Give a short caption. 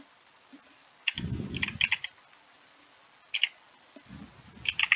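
Computer keyboard typing in irregular runs of quick key clicks, with a few soft low thumps between the runs.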